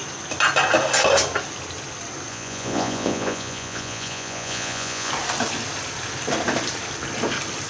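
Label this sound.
cookware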